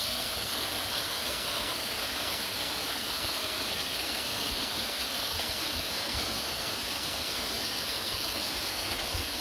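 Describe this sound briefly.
Small waterfall cascading over a rock face.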